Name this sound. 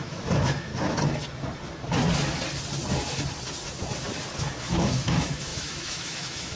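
wood knocks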